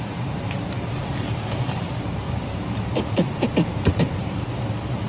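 Steady low hum of a shop interior, with a short cluster of knocks and clinks about halfway through as tall aluminium beverage cans are handled and set down on a wooden counter.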